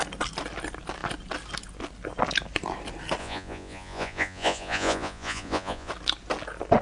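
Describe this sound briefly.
A person eating close to the microphone.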